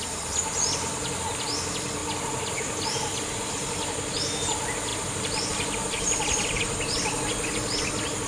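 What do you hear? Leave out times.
Outdoor wildlife ambience.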